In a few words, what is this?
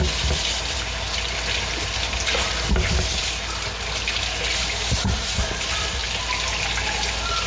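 water tap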